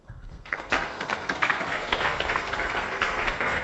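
Audience applauding: many hands clapping, starting about a second in and then holding steady.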